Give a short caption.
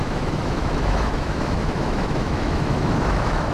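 Sport motorcycle ridden at road speed.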